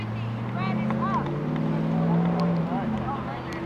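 An engine droning steadily, its low pitch drifting slowly up and then down, with distant voices calling over it.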